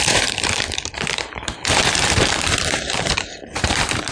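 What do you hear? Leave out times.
A foil-lined plastic snack bag crinkling and tearing open, with sharp crackles and rustling as the bag is pulled apart.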